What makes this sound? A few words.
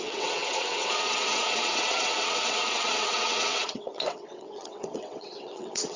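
drill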